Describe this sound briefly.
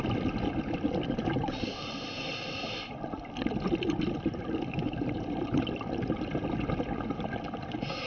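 Scuba diver breathing through a regulator underwater.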